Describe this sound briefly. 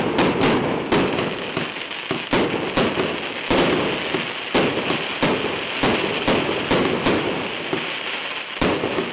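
A 142-shot, 1.2-inch consumer fireworks cake firing.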